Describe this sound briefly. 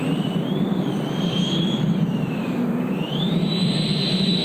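JETFAN-130 electric ducted fan of a large RC jet whining at low throttle over a steady rush of air as the model rolls on grass.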